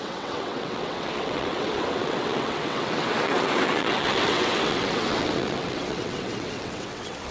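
Ocean waves breaking on a sand beach: the surf noise swells to a loud shorebreak crash about halfway through, then eases off into washing foam.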